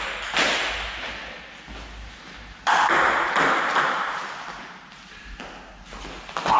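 Table tennis ball clicking off bats and table: a few scattered, ringing ball sounds at first, then a quick run of hits near the end as a rally gets going.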